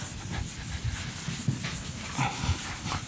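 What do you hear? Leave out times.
Board eraser rubbing across a chalkboard in repeated swipes, with a few soft knocks.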